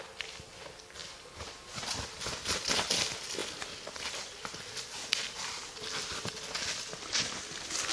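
Footsteps of people walking on a forest path littered with dry leaves and twigs: an uneven run of steps crunching underfoot.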